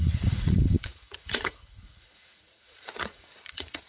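A scoped break-barrel air rifle being handled and its barrel broken open to cock it: a low rumble for about the first second, then a few sharp mechanical clicks and knocks, the last ones near the end.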